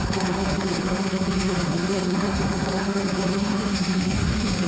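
RC model airplane's motor and propeller running steadily at constant throttle, heard from a camera mounted on the plane: a loud, even drone.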